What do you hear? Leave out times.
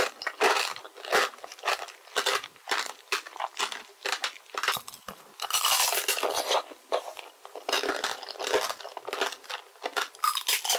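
Close-miked crunching and chewing of strawberry tanghulu: the hard candied sugar shell on large Kingsberry strawberries cracks in quick, crisp crackles between bites.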